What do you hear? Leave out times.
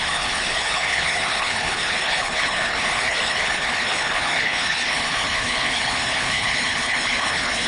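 Sawmill saw running steadily while sawing a large red meranti log into boards, with a constant high whine over mechanical noise.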